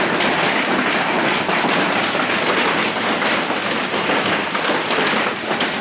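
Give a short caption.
Hail with rain pelting down on a patio and yard, a loud dense patter of countless sharp ticks.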